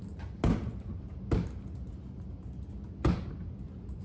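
Three sharp strikes of a rattan sword hitting a target, the wrap shots of a sword drill. The first hit is the loudest, the next comes about a second later, and the third follows after a longer pause.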